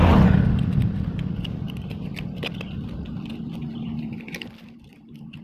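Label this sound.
passing vehicle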